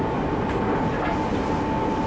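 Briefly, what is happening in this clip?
JR East 209 series (500 subseries) electric train running, heard from on board with the air conditioning on.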